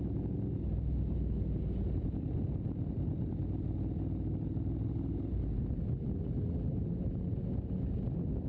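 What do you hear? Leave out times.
Motorcycle engines riding off in a group: the near bike's engine pulls away and picks up speed.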